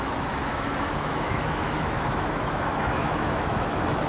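Steady running noise of a ride-on miniature park train moving along its track.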